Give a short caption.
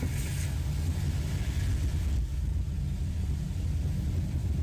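Steady low rumble of a car and its tyres on a wet road, heard from inside the moving car.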